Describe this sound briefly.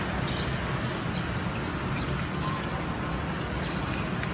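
Steady low outdoor background rumble, with a few faint, short high chirps here and there.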